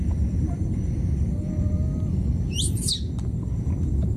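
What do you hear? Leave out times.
Infant macaque crying for its mother.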